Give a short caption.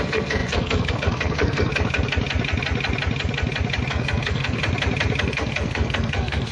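Kubota RT125 single-cylinder horizontal diesel engine running steadily, with a fast, even chugging of firing pulses.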